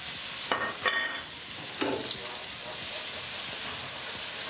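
Sliced onions sizzling as they hit hot olive oil with cumin seeds in a metal kadai: a steady frying hiss, with a couple of short knocks about one and two seconds in.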